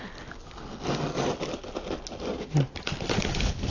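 Packaging crinkling and tearing as a parcel is opened by hand, with a few light knocks near the end.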